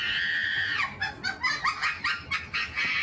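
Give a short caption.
High-pitched squeals and shrieks, with bursts of laughter in between.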